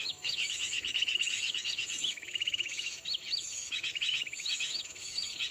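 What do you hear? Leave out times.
A bird-lure MP3 of noisy birds, played from a speaker: dense, continuous, overlapping chirps and rapid twittering, used to call wild bulbuls down to lime sticks. A steady high insect drone runs underneath.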